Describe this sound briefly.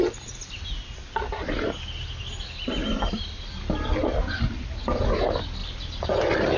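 Long ladles stirring cooked rice into thick sambar in a large aluminium pot.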